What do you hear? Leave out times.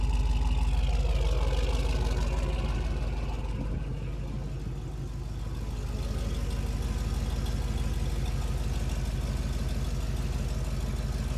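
Dodge Durango engine idling through a Magnaflow aftermarket exhaust.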